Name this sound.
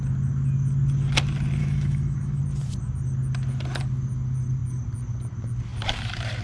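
engine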